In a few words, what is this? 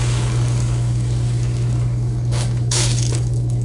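sizzling dough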